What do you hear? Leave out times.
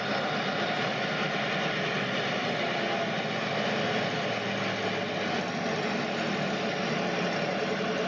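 Class 03 diesel shunter's Gardner eight-cylinder diesel engine running steadily as the locomotive moves slowly along the line.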